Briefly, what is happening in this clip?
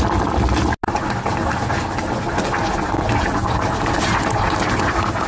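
Tomato-based chicken broth bubbling at a boil in a stainless steel pot.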